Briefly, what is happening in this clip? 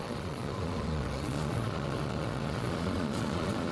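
Heavy diesel engine idling steadily.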